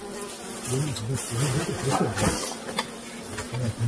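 A flying insect buzzing faintly close by, its pitch wavering up and down as it circles.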